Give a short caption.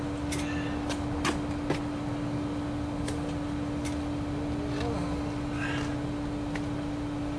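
Concrete blocks being set and a steel trowel knocking and scraping on block and mortar: about a dozen sharp knocks and a few short scrapes.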